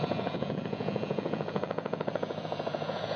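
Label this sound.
rotors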